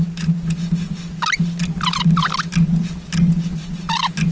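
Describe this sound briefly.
Chuck key working the jaw screws of a lathe's four-jaw chuck during dial-indicator centring: light metallic clicks and a few short high squeaks as one jaw is loosened and the opposite one tightened. A steady low hum runs underneath.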